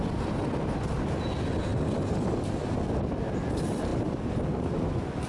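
Tatra tram running along the track, heard from on board: a steady rumble of wheels on rail with a few faint clicks.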